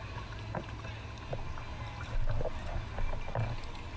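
Kayak on the water: short knocks and water sloshing against the hull over a low rumble, with a heavy thump about two and a half seconds in.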